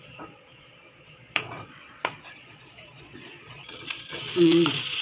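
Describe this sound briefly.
Onion rings frying in hot oil in a metal wok.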